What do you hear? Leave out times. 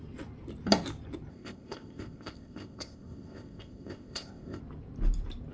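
A person chewing food close to the microphone, with small wet crunches and scattered clicks.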